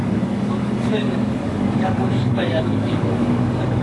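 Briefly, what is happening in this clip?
Bus engine running steadily as the bus drives, heard inside the passenger cabin, with a low even hum, road noise and a few light rattles.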